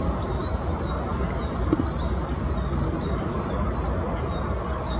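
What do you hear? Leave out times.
European goldfinches twittering: repeated short runs of quick, high chirping notes over a steady background hum.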